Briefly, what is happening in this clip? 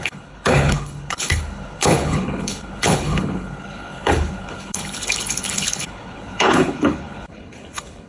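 Kitchen food-preparation sounds: liquid dripping and pouring into a bowl.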